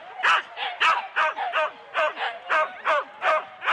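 Harnessed Siberian huskies barking and yipping rapidly and without pause, about three high, yelping barks a second: sled dogs excited and straining at the start line of a race.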